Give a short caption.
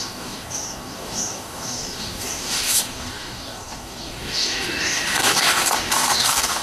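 Birds chirping softly in the background.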